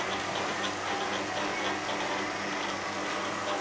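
Small submersible DC water pumps running with a steady hum while water hisses out of the spray nozzles.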